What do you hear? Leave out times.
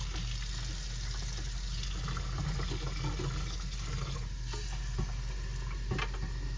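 Kitchen tap running steadily into the plastic water reservoir of a Keurig K-Express coffee maker as it is filled, with a few light knocks of plastic against the sink.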